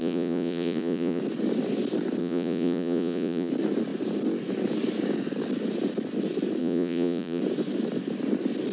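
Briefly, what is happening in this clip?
Starship SN8's three Raptor engines firing in powered ascent, a steady low rushing noise.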